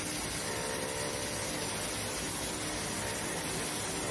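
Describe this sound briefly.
Ring doubling and twisting machine running, its spindles making a steady, even whirring hiss, with a faint hum that comes and goes.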